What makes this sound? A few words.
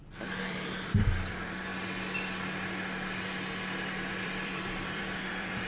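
hot air gun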